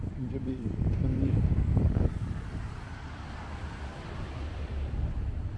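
Road traffic passing on a wet road: a low engine rumble, loudest about one and a half seconds in, then a steady hiss of tyres on wet asphalt.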